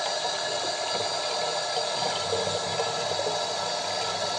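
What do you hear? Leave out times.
Tap water running hard in a steady stream into a homemade plastic-tub toilet bowl, splashing into the water already in it. The bowl fills without the gulp of a siphon starting: its trapway is not pulling the water out.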